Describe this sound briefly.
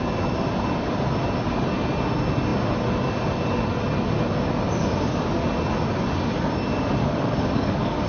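Four-spindle CNC mortiser and tenoner running, a steady machine noise with faint steady whines from its spindles and drives.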